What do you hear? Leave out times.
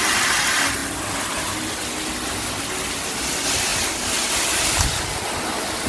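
Garden-hose spray nozzle spraying water onto a car's body panels and wheel: a continuous hiss of spray that swells and fades as the jet moves.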